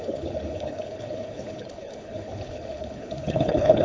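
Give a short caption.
Underwater sound of a scuba diver breathing through a regulator.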